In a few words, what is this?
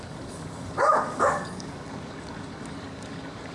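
dog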